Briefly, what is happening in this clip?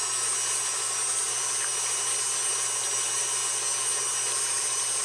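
Cream pouring faintly into a stainless steel mixing bowl.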